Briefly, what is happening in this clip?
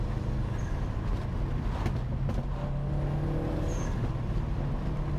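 Mapped Subaru WRX STI's turbocharged flat-four engine pulling hard, its pitch rising several times as it revs through the gears, heard from inside the cabin over steady road noise. A few sharp clicks come in between.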